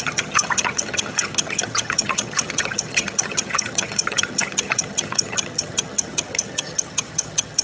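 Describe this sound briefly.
Metal spoon stirring sugar and water in a plastic cup.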